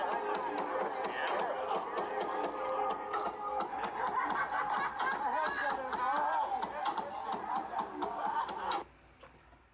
Sound effects > Human sounds and actions
birthday party recording interaction.
people, birthday